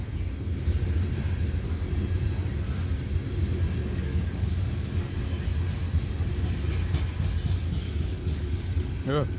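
Loaded coal hopper cars of a freight train rolling past at close range: a steady low rumble of steel wheels on rail.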